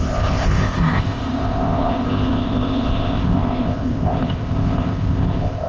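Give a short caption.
Jet ski engine running at speed, a steady engine note that dips and breaks briefly a few times, over wind rushing across the microphone and water spray.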